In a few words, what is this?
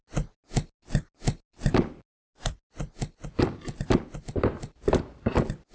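knocks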